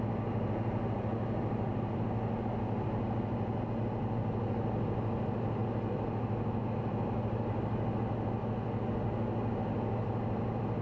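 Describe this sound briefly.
Single-engine light aircraft's piston engine and propeller running steadily in flight, a constant low drone heard inside the cockpit.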